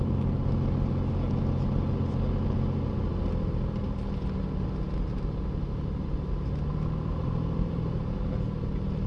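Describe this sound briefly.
Light aircraft's engine and propeller running steadily on the landing approach.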